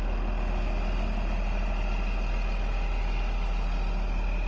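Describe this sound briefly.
Large diesel engine idling steadily.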